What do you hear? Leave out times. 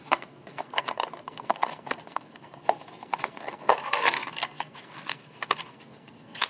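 Thin clear plastic packaging bags crinkling and rustling in irregular bursts as items are pulled out of them, with a few sharp clicks and knocks in between.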